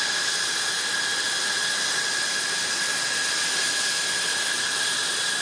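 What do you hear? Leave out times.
F-16 fighter's General Electric F110 turbofan idling, a steady high whine over a rushing hiss.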